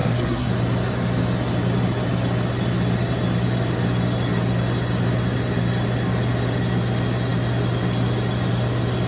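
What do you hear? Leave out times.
Steady low mechanical hum of a rolled ice cream machine's refrigeration unit running under its steel cold plate.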